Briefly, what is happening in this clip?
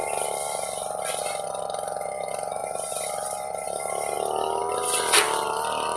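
Backpack brush cutter engine running steadily under load, its pitch wavering with the throttle as it cuts through grass and weeds.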